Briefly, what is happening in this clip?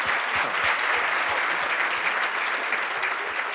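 A large audience applauding.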